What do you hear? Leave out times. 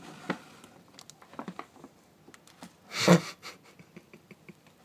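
A kitten moving about inside a photocopy-paper ream wrapper, scratching and rustling it: light scratches and clicks throughout.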